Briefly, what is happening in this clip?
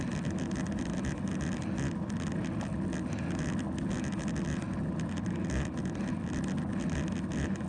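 Steady rush of wind and tyre noise on a bicycle-mounted camera while the bike rolls at speed along the road, heavy in the low end and unbroken throughout.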